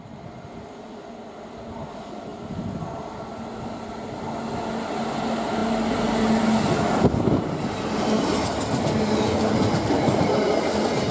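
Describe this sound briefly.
An intermodal container freight train passes through a station without stopping.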